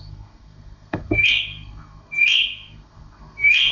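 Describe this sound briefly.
African grey parrot calling.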